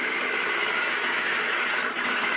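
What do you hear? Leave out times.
Makita 18V cordless drill with a twist bit drilling into steel.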